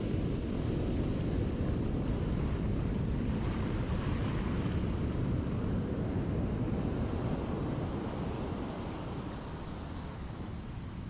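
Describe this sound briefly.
Heavy surf from a big south swell: broken whitewater rushing and foaming all around, in two long surges with a lull between them.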